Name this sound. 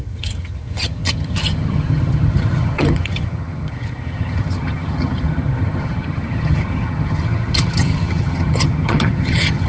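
car door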